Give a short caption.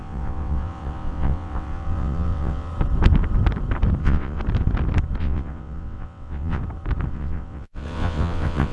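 Motorboat engine running steadily at cruising speed, a constant low hum.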